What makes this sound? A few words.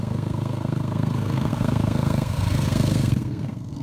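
motorcycle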